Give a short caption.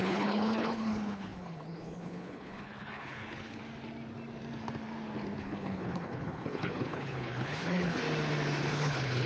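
Mitsubishi Lancer Evolution rally car's turbocharged four-cylinder engine on a stage run, its pitch rising and falling again and again as the driver accelerates, shifts and lifts for corners.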